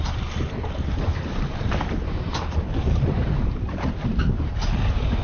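Wind buffeting the microphone over open water, a steady rumbling noise, with a few short sharp clicks scattered through it.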